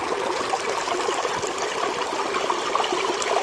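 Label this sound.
stream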